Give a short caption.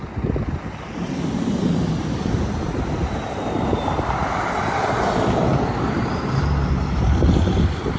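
Route bus engine running as the bus pulls through an intersection and drives past.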